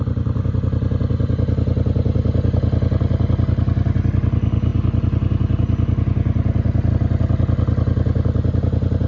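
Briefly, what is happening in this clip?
Triumph Bonneville Bobber's 1200 cc parallel-twin engine idling steadily through its twin-pipe exhaust.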